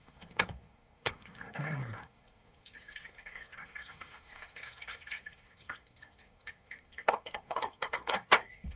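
White ceramic plates, used as water-filled weights, clink and knock as they are lifted off a cloth-covered aluminium pot, with water dripping and trickling. A run of sharp clatters comes near the end.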